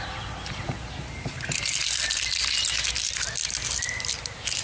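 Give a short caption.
Birds chirping and poultry calling in the background.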